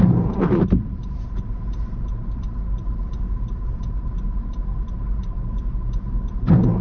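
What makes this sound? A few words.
windshield wiper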